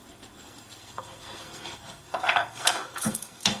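Bed bug detection dog working close by: short bursts of sniffing, rustling and light clinks in the second half, after a quiet start.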